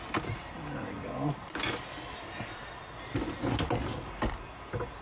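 Jet ski carburetor set knocking and scraping against the engine compartment as it is wrestled loose and pulled out: a few sharp clunks, the loudest just under two seconds in and a cluster around four seconds.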